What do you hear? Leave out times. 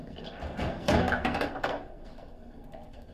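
Foosball table in play: irregular sharp knocks and clacks as the ball is struck by the plastic players and bounces around the table.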